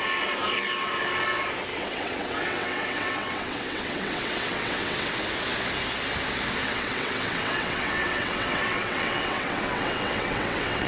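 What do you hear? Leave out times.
Three-rail O-gauge model train running past on the layout track, its wheels rumbling over a steady background din.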